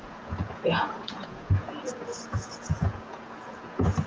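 Soft, scattered keystrokes on a computer keyboard as a few letters are typed, with a brief faint voice about a second in.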